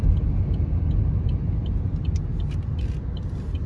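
Car cabin noise while driving: a steady low rumble of road and engine noise heard from inside the moving car.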